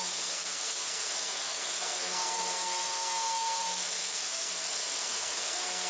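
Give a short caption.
High-speed milling on a DMG MORI CMX1100V vertical machining center, a Sandvik end mill cutting a metal block under coolant spray.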